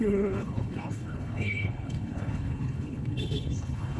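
Young people's voices in short bursts of talk and exclamation over a steady low rumble of street traffic.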